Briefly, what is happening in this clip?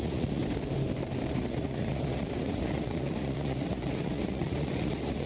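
Toyota Corolla 1.6 rally car's engine running hard through a stage, its pitch rising and falling with gear changes and corners, over a dense rushing noise, heard from a camera mounted outside on the bonnet.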